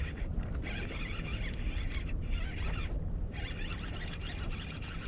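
Baitcasting reel being cranked to bring in a hooked fish, a rapid scratchy winding, over a steady low wind rumble on the microphone.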